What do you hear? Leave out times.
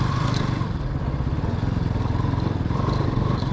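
Bajaj Pulsar NS200's single-cylinder engine running at low speed as the motorcycle creeps over loose rubble.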